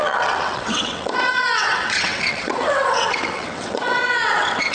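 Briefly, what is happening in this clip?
Tennis rally on a hard court.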